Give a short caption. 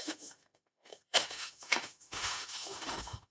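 Cardboard TV-box packaging being handled and opened: irregular rustling and scraping of cardboard as the box comes out of its sleeve and the lid is lifted.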